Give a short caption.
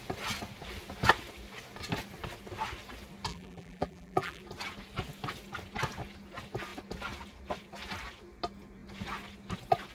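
Tap water running hard into a stainless-steel kitchen sink.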